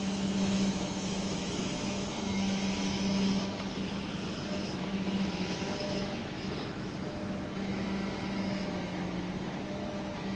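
Steady machinery noise: a constant low hum that swells and fades a little, under a steady hiss.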